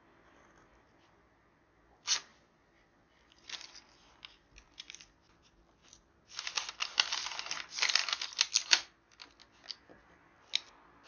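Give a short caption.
A small metal spatula spreads soft almond cream into pastry-lined tart rings, making scrapes and soft squishes.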